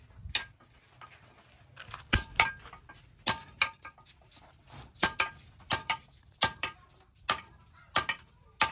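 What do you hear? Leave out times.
Hand hammer forging a red-hot steel bar on an anvil.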